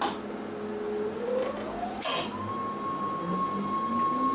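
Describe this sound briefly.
Electric train's traction equipment heard from the driver's cab as it starts to pull away.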